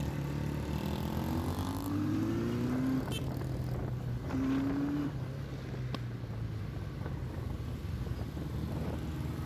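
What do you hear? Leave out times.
MRT Vintage 400 motorcycle's engine running steadily under way, mixed with wind and road noise on the microphone.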